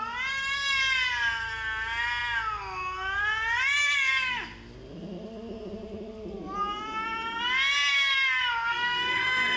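Two domestic cats yowling at each other in an aggressive standoff: two long, wavering yowls, the first rising sharply at its end, with a lower, rougher call in between.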